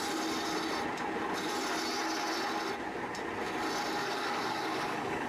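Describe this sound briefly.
Hand-held turning chisel scraping and cutting a small piece of wood spinning on a lathe: a steady rasping with the lathe's running hum underneath.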